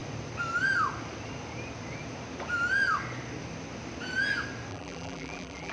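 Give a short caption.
A bird calling over and over.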